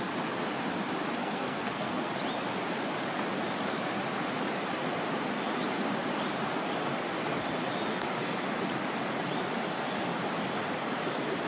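Steady rushing of a small forest stream flowing over rocks, an even hiss with no change. A single faint click about eight and a half seconds in.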